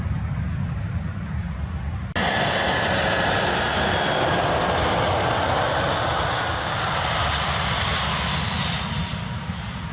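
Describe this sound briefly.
Jet airliner engines at a runway: a low rumble from a Boeing 737 just after touchdown.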